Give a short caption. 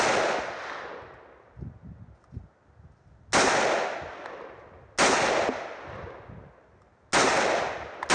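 Nine rifle shots from an AR-15-style semi-automatic rifle, fired one at a time at an uneven pace: a first shot.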